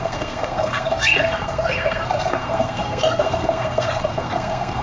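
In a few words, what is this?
cockatiel chick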